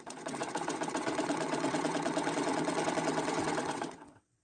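Sewing machine stitching cloth at a fast, even rate, a rapid steady clatter that runs down and stops about three and a half seconds in.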